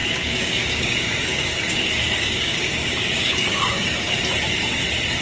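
Steady rush of running water from a tap.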